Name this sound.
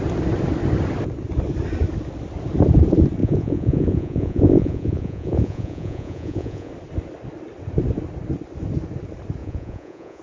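wind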